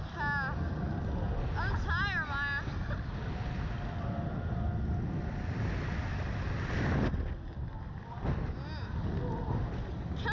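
Wind buffeting the microphone of the camera riding on a Slingshot bungee ride as it flings its riders through the air; the rushing builds to about seven seconds in and then drops off suddenly. Short, high, swooping yelps from the riders come about half a second and two seconds in.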